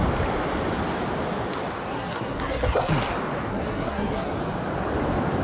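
Gulf surf water washing and sloshing around a wade fisherman standing in the water, with wind buffeting the microphone. A short, louder sound with a falling pitch comes about halfway through.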